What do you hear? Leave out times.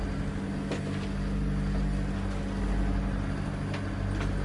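Motorsailer's inboard engine running steadily, heard from inside the wheelhouse.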